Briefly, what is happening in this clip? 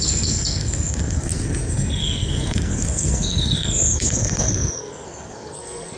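Birds chirping throughout.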